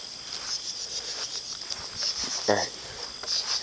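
Crickets chirping steadily, a fast high pulsing. A brief low voice-like sound comes once, a little before three seconds in.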